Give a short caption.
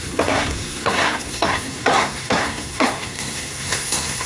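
Chopped onion frying in hot oil in a kadhai: a steady sizzle.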